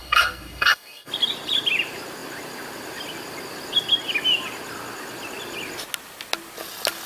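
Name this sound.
junglefowl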